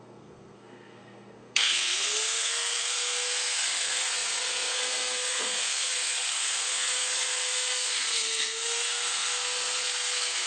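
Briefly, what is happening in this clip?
Angle grinder fitted with a wood-cutting saw blade starting up and cutting through wood: a loud, steady, high motor whine over a hiss of cutting, its pitch sagging each time the blade bites.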